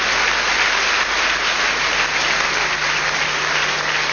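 Audience applauding steadily after a point in a table tennis match.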